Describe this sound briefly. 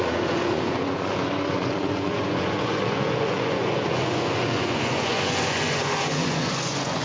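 Several dirt-track race cars lapping together, their engines rising and falling in pitch as they go through the turns. The sound swells several times as cars pass close by.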